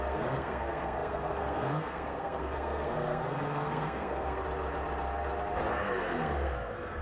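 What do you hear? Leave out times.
Arctic Cat ZR600 snowmobile's two-stroke engine revved up and down several times with the rear of the sled jacked up and the belt on, to shock a seized secondary clutch loose.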